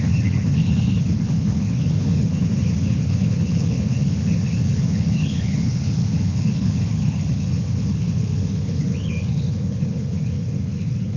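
Steady low outdoor rumble with a few faint, short high chirps now and then.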